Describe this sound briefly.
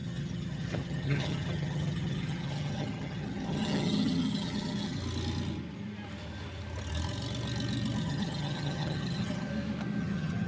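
Rock buggy engines revving up and down in short bursts as the buggies crawl over boulders, with a few sharp knocks.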